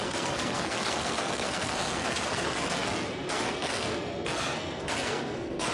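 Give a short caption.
Many military rifles firing together down a range line: rapid shots overlap into one continuous volley, loud enough to overload the recording.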